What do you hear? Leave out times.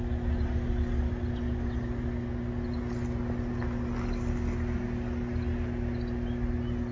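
A steady low hum holding two even tones over a low rumble that swells and fades, with a few faint, short high chirps now and then.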